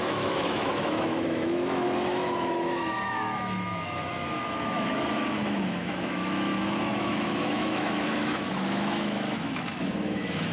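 Mud truck's engine revving hard as it drives through a mud pit, its pitch climbing and dropping several times, with mud and water splashing around the tyres.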